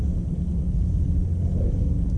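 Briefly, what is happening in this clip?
Steady low rumble of wind buffeting the camera's microphone on an open boat deck.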